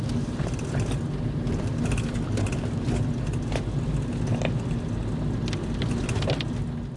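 Car cabin noise while driving: a steady low rumble of engine and tyres with a steady hum, dotted with scattered light clicks. It cuts off suddenly near the end.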